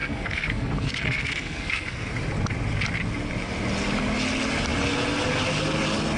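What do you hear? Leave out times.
Porsche flat-six engine heard from inside the cabin, pulling under load, its note climbing through the revs and dropping back several times as the driver lifts and changes gear. Wind and road noise run under it.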